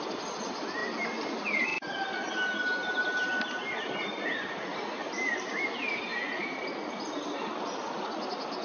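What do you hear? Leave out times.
Small wild birds chirping and singing at intervals over a steady hiss of outdoor background noise.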